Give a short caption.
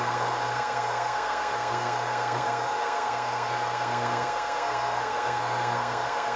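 Hot-air blowers of a Scotle IR360 BGA rework station running steadily through a reflow profile: a constant blowing rush with a steady whine.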